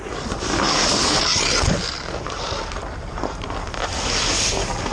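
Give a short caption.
Skate blades and goalie pads scraping on outdoor-rink ice right in front of the net.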